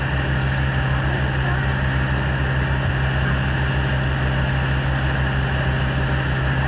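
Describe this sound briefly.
Truck-mounted crane's diesel engine running steadily under load, a low drone with a fast, even throb.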